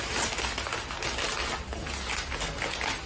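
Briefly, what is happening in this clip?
Sheets of flower-wrapping paper crinkling and rustling as they are folded and pressed around a bouquet.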